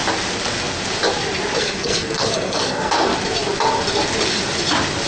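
Aromatics (pickled takana greens, fermented bean curd, chili pastes and ginger) sizzling in scallion oil in a wok while a metal ladle stirs them. The ladle scrapes the pan and gives several sharp clinks against the wok, the loudest about three seconds in. This is the stir-frying that brings out their fragrance.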